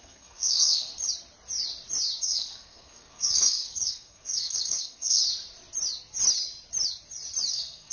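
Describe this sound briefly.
Female white-eye (pleci) calling.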